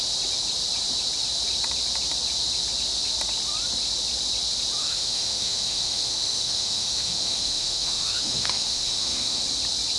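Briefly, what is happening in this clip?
Steady, high-pitched drone of insects, with a few faint short chirps here and there.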